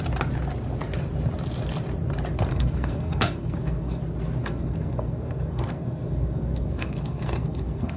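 Plastic binder parts and cover being handled and pushed together, with scattered rustles and small clicks and a sharper click about three seconds in, over a low steady hum.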